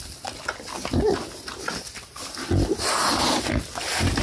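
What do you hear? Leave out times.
Pigs grunting.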